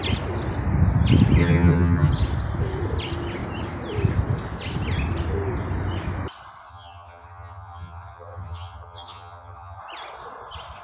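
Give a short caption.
Many short bird chirps around a flock of feral pigeons.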